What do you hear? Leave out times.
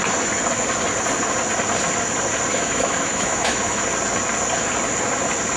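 Steady high-pitched insect chorus, with a couple of faint ticks.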